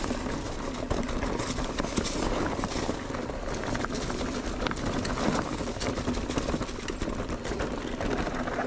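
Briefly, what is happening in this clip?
Mountain bike ridden hard along a dirt trail: tyres rumbling over the ground, with the bike rattling and knocking over bumps.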